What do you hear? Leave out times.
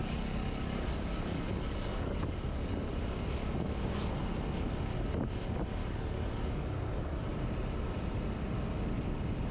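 Motorcycle engine running steadily while riding at speed, mixed with loud wind noise on the microphone.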